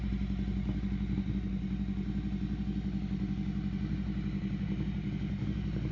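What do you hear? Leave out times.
Ducati Monster 797's air-cooled L-twin engine idling steadily through an HP Corse GP07 slip-on exhaust.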